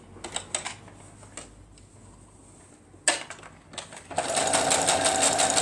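A few faint clicks as fabric is positioned under the presser foot. About four seconds in, an electric sewing machine starts and runs steadily, stitching a seam through patchwork with a quick, even rhythm.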